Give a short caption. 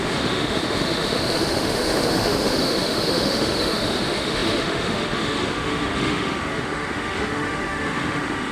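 Electric motor and propeller of an FPV model plane heard through its onboard camera, running continuously with rushing airflow noise.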